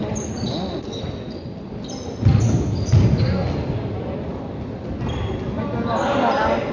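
Basketball bouncing a few times on a gym floor, with short high sneaker squeaks, in a large echoing gym. Voices shout near the end.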